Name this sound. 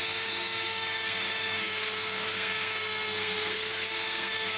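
rotary tool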